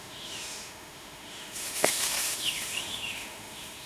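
Dry leaf litter rustling and crackling for about a second, starting with a sharp snap about two seconds in, over a quiet woodland background.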